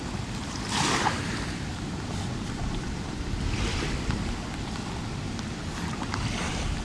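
Small waves lapping onto a sandy shore: three soft swells of wash, the loudest about a second in, over a steady low background rumble.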